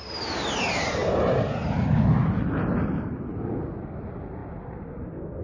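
A high whistling tone glides downward over about a second as a loud rumbling noise starts suddenly. The rumble swells for about two seconds, then settles into a steadier, lower rumble.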